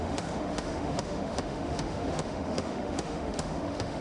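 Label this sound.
power hammer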